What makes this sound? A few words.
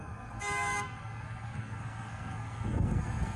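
police car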